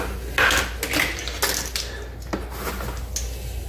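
A few light clicks and clinks, the sharpest about half a second in: a glass spice jar and measuring spoons being handled and the jar opened over a stainless steel mixing bowl.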